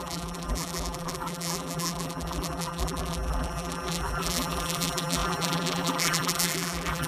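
Ocean surf breaking and whitewater rushing around the legs, a steady wash of noise with wind buffeting the microphone. Near the end there is a loud knock, and then the sound drops away suddenly.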